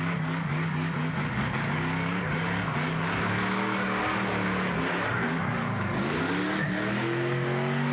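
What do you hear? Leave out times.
A car doing a burnout, its engine held at high revs with the tyres spinning on concrete.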